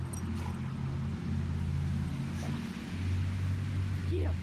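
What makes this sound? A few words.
dog tags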